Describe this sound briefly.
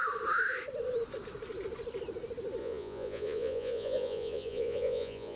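Black grouse males lekking: a continuous low bubbling chorus of rookooing.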